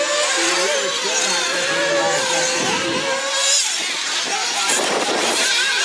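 Several 1/8-scale nitro RC off-road cars racing, their small two-stroke glow engines whining at high pitch, rising and falling as the throttles open and close.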